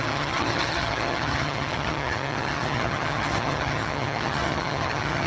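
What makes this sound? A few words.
drag car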